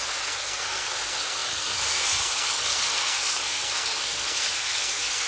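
Chicken and vegetables sizzling as they sauté in a pan: a steady hiss, a little louder from about two seconds in.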